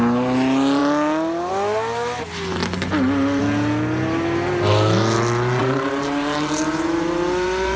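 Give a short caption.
Ferrari sports cars accelerating hard away one after another. Each engine's pitch climbs through the gears and drops sharply at every upshift, and the cars overlap as the next one pulls off.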